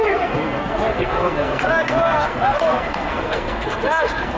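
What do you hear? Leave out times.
Footballers on an artificial-turf pitch shouting and calling to each other during play, with a few short thuds of the ball being kicked.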